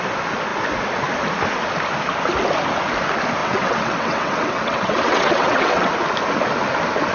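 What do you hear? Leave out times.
Shallow river running over rocks and pebbles: a steady rushing, babbling sound of flowing water, with a few brief louder moments along the way.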